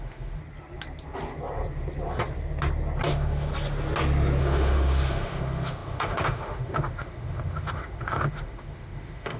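Scattered clicks and knocks from a hard plastic charger case, its circuit board and a pair of pliers being handled. A low steady rumble runs underneath and swells for a second or so about four seconds in.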